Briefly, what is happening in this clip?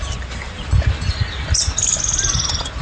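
Small birds chirping.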